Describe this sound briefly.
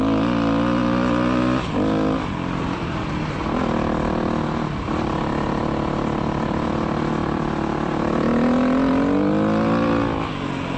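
Off-road motorcycle engine being ridden, revving up and easing off over and over: its pitch climbs.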